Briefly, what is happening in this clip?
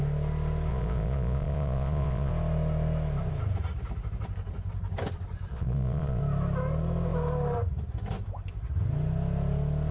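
Side-by-side UTV engine running hard.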